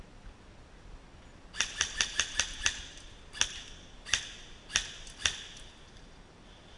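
Airsoft gunfire: a quick run of about six sharp, ringing cracks, then four more single cracks spaced roughly half a second to a second apart.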